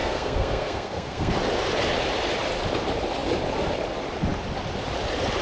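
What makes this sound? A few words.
waves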